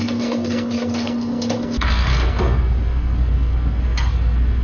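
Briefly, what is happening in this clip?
Cordless impact driver running bolts into the scale feet.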